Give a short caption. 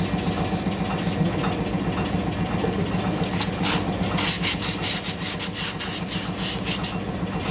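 A wooden kuksa cup being hand-sanded with sandpaper.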